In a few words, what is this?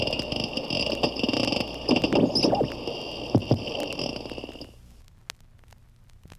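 dolphin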